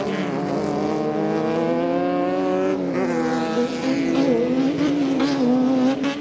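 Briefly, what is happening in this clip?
Off-road race buggy engines running hard through a dirt short course, their pitch repeatedly climbing under throttle and dropping off on shifts and lifts as the buggies race past.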